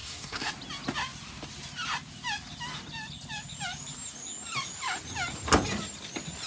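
Birds calling: a run of short notes, each sweeping downward, repeated a few times a second, with high whistled notes above them and a low steady hum underneath. A sharp click about five and a half seconds in is the loudest moment.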